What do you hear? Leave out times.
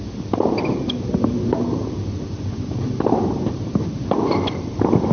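Tennis rally on an indoor hard court: a series of sharp pops from rackets striking the ball and the ball bouncing, with a few short shoe squeaks on the court surface.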